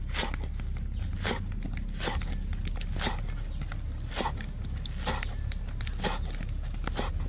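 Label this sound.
knocking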